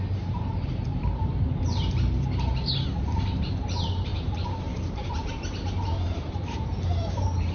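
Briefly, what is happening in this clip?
Small birds chirping in quick falling notes several times.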